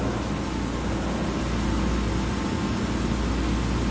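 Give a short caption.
Höfler HF 2000L CNC gear hobber running with its internal head cutting the teeth of a large ring gear, coolant flowing: a steady machine hum with several held tones.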